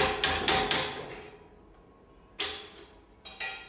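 Sharp, ringing metallic clinks of steel tool parts knocked together: a quick run of about five at about four a second, then three more, spaced apart, in the second half.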